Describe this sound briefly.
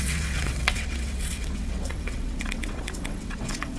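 Origami paper crinkling and rustling as hands fold it and press it flat, with a few sharp crackles of the paper.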